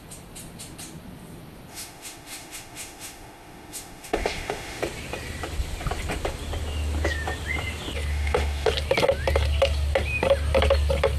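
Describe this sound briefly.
A kitchen drawer pulled open.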